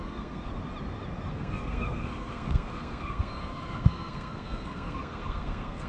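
Many gulls calling, their cries overlapping throughout, over a low, gusty wind rumble on the microphone, with two short thumps a little past the midpoint.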